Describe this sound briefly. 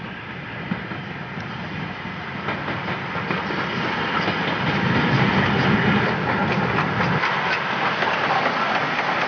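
LMS Ivatt Class 2 2-6-0 steam locomotive passing close by with coaching stock, wheels clattering over the rail joints.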